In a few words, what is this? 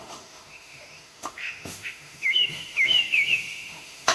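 bird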